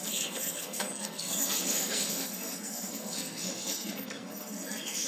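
Small pet rodents scuffling and tussling in wood-shavings bedding, with uneven rustling and a few short high squeaks near the end.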